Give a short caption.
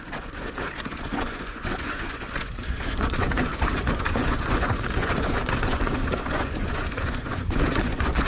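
Mountain bike rolling down a dirt trail: tyres crunching over loose dirt and stones, with the bike rattling and clicking over the bumps.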